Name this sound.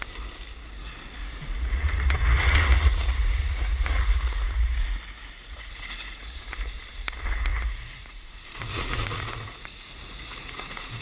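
wind noise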